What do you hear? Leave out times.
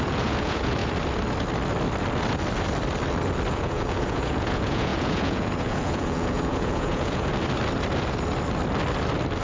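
Aerolite 103 ultralight in steady cruise: loud, unbroken wind rush over the open-cockpit microphone, mixed with the pusher engine's steady drone.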